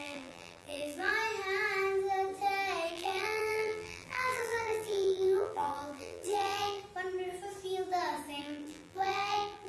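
A young girl singing solo, in phrases of long held notes with short breaks for breath between them.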